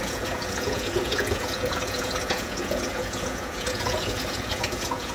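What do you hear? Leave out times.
Kitchen sink faucet running steadily while dishes are washed by hand.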